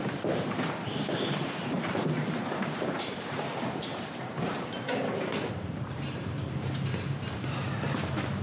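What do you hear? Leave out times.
Storage boxes being handled and stacked.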